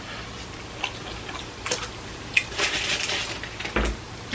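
Scattered light clicks and a short rustle of takeout food containers being handled on a counter, with a dull knock about four seconds in.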